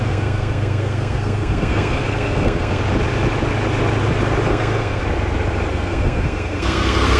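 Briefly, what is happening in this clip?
Rented motor scooter riding along a road.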